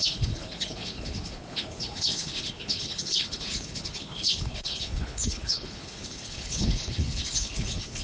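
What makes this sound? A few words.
bird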